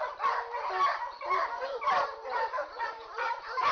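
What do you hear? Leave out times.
A pack of Plott hounds barking and baying without pause, many voices overlapping: the treeing bark of hounds that have a bear up a tree.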